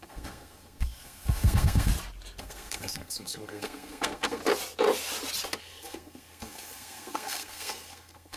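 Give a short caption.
Hands handling a plastic Canon printer.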